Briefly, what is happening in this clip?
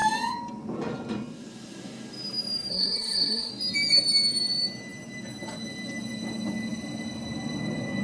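Rhaetian Railway electric train on the Bernina line.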